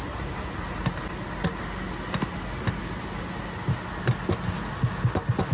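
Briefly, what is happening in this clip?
Hands pressing, folding and slapping stuffed paratha dough on a floured tray: sharp slaps and taps over a steady low hum.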